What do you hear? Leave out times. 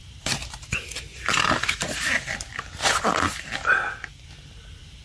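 Pages of a paper photo book being turned by hand.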